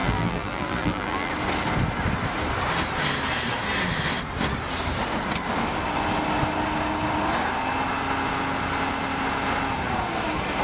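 Core drilling rig running: its motor and rotator turn the drill rod in a loud, steady mechanical drone with a constant hum, whose pitch drifts slightly a little past the middle.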